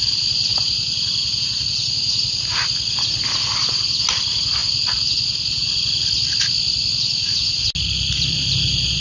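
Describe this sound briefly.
Insects trilling steadily in the background, with short, scattered clicks and scrapes of a kitchen knife cutting through fresh fruit as it is peeled and sliced by hand.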